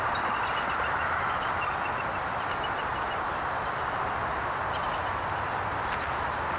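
Outdoor ambience: a steady hiss, with a faint quick run of short high chirps, about five a second, between about a half and two and a half seconds in.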